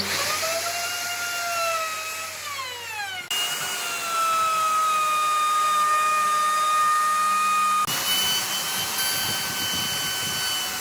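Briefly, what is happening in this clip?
Electric plunge router running at high speed and cutting into a pine board: a high motor whine over the rasp of the bit in the wood.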